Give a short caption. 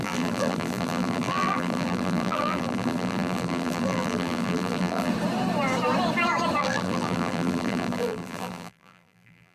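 Steady hum of barn machinery, with scattered light clicks and knocks.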